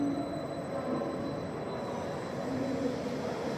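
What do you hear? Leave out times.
An SBB double-deck S-Bahn train pulls into an underground station. There is a steady rumble with a high, steady wheel squeal, and a whine that falls in pitch as the train slows to a stop.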